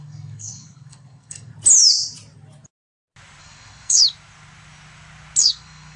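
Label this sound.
white-eye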